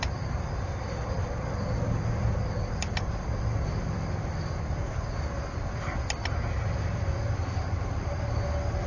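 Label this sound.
chronograph buttons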